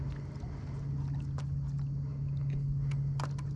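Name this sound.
hum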